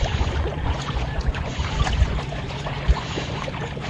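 Wind buffeting the microphone in uneven gusts, over faint sloshing of open water.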